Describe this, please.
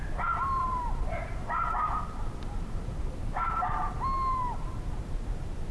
Soundscapes > Nature
Ambience Night StrangeWithDogsBirdWhistle Part2
Record - Zoom h1n. I was interested in bird sound at night, and decided to recorded it part 1
field-recording, eerie, soundscape, nature, strange, night, dogs, background, outdoor, ambient, whistle, mysterious, bird